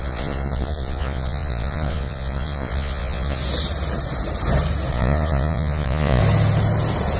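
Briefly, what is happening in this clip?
Heavy truck's diesel engine running as the truck drives through deep snow, a steady low rumble.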